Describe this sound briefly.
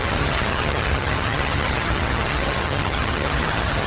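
Steady rain falling on a window, an even hiss with a low rumble beneath it.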